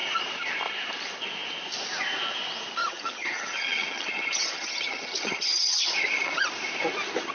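Forest ambience with faint steady high insect-like tones and small bird chirps. Two short harsh sounds come about four and a half and five and a half seconds in, the second louder.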